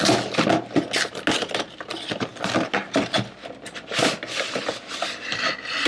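Cardboard toy box being torn open by hand, with the clear plastic packaging tray crackling and scraping as it is pulled out.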